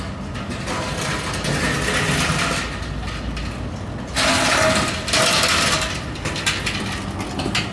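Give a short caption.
Metal platform trolley rattling and clattering on its wheels as it is pushed over paving stones.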